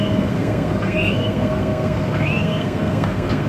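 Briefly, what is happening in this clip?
A caged finch calling.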